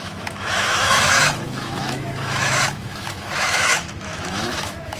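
Toy RC tank's small drive motors whirring and its roller wheels rubbing and scraping as it drives over artificial turf and plastic netting. It comes in three short bursts.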